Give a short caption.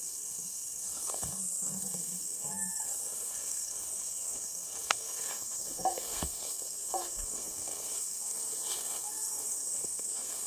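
Domestic cat meowing.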